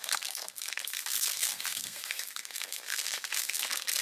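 Foil blind-box wrapper being torn open and crinkled by hands, a dense irregular crackling.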